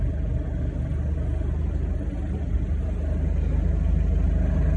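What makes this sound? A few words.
vehicle engine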